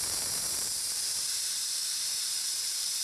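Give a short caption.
Compressed air rushing out of an air compressor's tank through an opened hose fitting: a loud, steady hiss that starts abruptly. The tank is being bled down from about 120 psi so that the pressure switch will cut the compressor back in.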